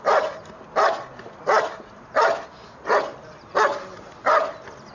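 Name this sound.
dog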